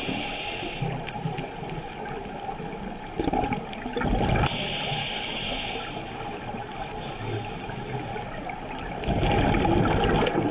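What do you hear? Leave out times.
Underwater sound of scuba divers breathing through their regulators.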